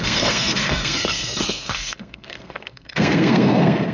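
Window glass smashing, a dense crash for about two seconds. About three seconds in comes a second loud burst lasting just under a second.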